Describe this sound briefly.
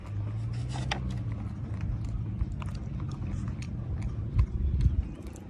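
A young macaque chewing and smacking on sticky rice: faint, scattered small clicks of mouth and lip noise.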